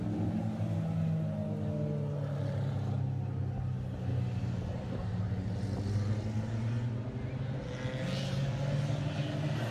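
Engines of a pack of front-wheel-drive Ridge Runner-class race cars lapping the track, a steady drone with pitch rising and falling as the cars come by and move away.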